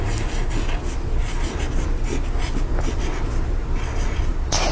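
Pencil writing on paper: a run of short, irregular scratchy strokes as a word is written out by hand, with a brief louder hiss near the end.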